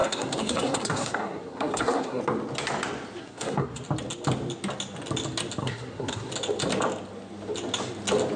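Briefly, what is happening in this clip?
Foosball played on a Tecball table: a dense, irregular clatter of steel rods sliding and rattling and plastic figures knocking the ball, with brief lulls.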